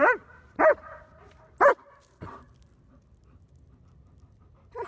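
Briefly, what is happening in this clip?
Dogs barking and growling.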